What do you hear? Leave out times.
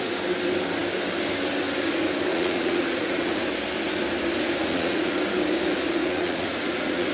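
Drywall texture spray gun spraying continuously.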